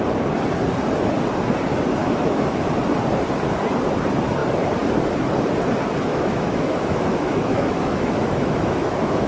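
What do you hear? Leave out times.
Water of a small rocky waterfall cascading over stones and around a person sitting in it, a steady, even rushing that never lets up.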